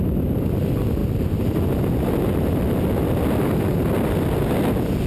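Steady, loud rush of wind and engine noise at the open door of a high-wing jump plane in flight, mostly a low rumble, with wind buffeting the helmet camera's microphone.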